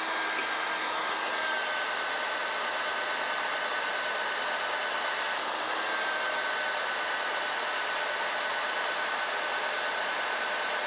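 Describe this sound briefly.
Rotabroach Panther magnetic drill running, its annular cutter cutting a hole through a steel beam. It gives a steady high motor whine over a cutting hiss.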